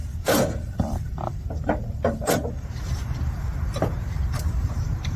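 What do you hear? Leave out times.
Scattered clicks and knocks of PVC electrical conduit and its fittings being handled and fitted.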